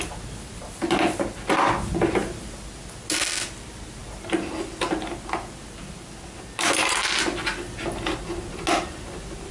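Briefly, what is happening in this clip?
Plastic Lego bricks clicking and clattering as pieces are picked out and pressed together, in scattered single taps with a few louder clacks, plus a couple of short rustles.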